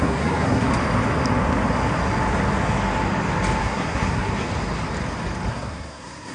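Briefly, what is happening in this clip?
Roadside street ambience with passing traffic.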